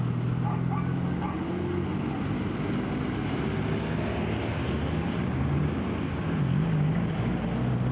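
Road traffic on a wet street: vehicle engines running under a steady wet hiss of tyres and rain. A low engine hum wavers in pitch about six seconds in and rises near the end.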